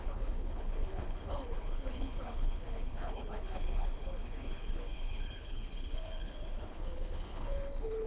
Soundscapes > Urban
New York Subway C Line
Subway Announcement and movement in New York.
Announcement, NewYork, Underground